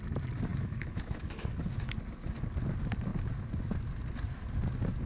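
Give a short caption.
Alpine coaster sled running down its metal rails: a steady low rumble with wind on the microphone, swelling and easing as the ride speeds up and slows, with a few clicks from the track.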